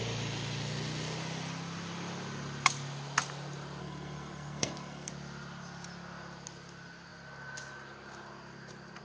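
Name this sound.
chopping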